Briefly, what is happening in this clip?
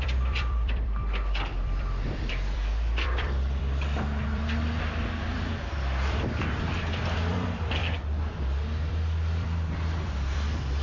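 Scrap metal being pulled off a trailer and tossed onto a scrap-yard pile.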